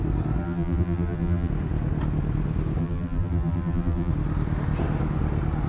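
Motorcycle engine running steadily at low revs while rolling at walking pace, with two faint ticks about three seconds apart.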